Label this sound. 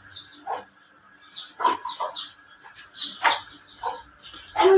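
chicken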